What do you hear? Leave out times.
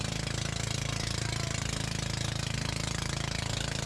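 Motorized outrigger fishing boat's engine running steadily at cruising speed with a fast, even pulse, under the rush of the wake.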